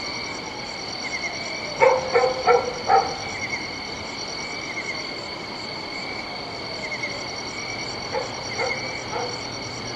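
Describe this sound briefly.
Night-time insect chorus: crickets chirping steadily at several high pitches, with a faster pulsing trill above them.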